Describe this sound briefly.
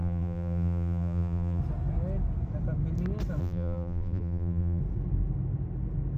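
Steady low rumble of a car's road and engine noise heard from inside the cabin while driving.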